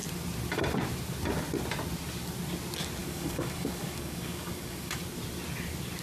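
Scattered light knocks and clicks as cats move about a wire-frame hammock bed on a wooden floor, the loudest cluster about a second in and single knocks after.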